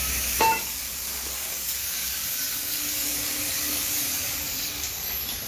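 A single sharp metallic clank about half a second in, ringing briefly, from the steel tube frame and rails of a motorcycle lift platform, over a steady hiss of workshop noise.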